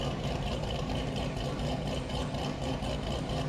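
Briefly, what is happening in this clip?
A 2019 C7 Corvette Z06's supercharged LT4 V8 idles steadily with a rapid, even pulse through its exhaust. The engine is freshly fitted with an aftermarket cam package and a larger blower, and is running on its first start while it is being tuned from a laptop.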